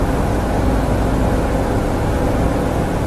Boskapel, Buggenhout, België - Boskapel
[Zoom H4n Pro] Sound from inside the Boskapel, almost complete silence